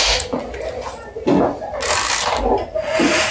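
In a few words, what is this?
torque wrench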